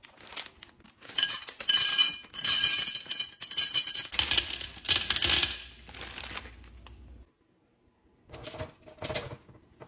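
Small decorative stones poured from a plastic bag into a tall glass vase: a dense clattering of stones clinking against the glass and each other for about five seconds. A few shorter scraping knocks follow near the end.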